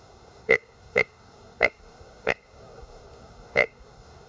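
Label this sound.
deer call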